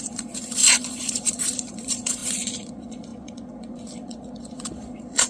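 Crinkly wrapping being picked and torn off a small handmade watercolour half pan, rustling for about three seconds, then a single sharp click near the end as the pan is set down in a metal tin.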